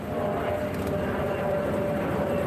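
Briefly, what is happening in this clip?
A steady engine rumble that goes on throughout.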